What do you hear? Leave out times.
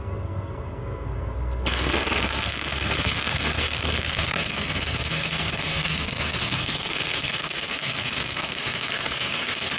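Stick welding arc crackling steadily as a coated electrode lays a bead on a steel bar.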